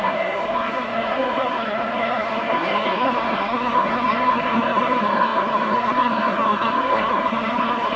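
Trenord DE 520 diesel-electric locomotive hauling two coaches past at a distance, its diesel engine running steadily. A steady high whine sits over an even running noise.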